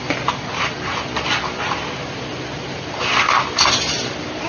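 Hard plastic toy race-track pieces clicking and knocking against each other and the floor as they are fitted together, with a louder clatter of several knocks about three and a half seconds in.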